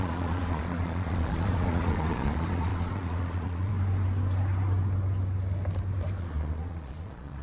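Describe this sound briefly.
Road traffic on rain-wet city streets: tyres hissing on wet pavement.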